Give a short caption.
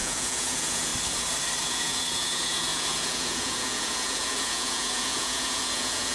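Steady machinery hum with a strong hiss.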